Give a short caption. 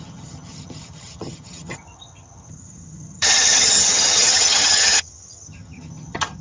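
Workshop machinery.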